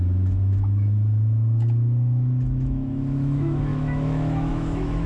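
Volkswagen Saveiro pickup's engine pulling in gear, its pitch climbing steadily for about five seconds, then dropping as it shifts up at the very end.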